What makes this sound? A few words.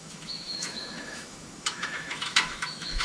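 ratchet wrench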